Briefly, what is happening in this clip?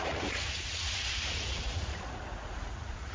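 Small sea waves breaking and washing up the shore in several separate surges.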